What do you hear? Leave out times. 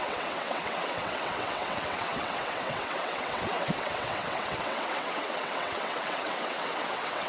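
Small forest brook rushing and babbling over stones as it pours into a pond, a steady, even rush of running water.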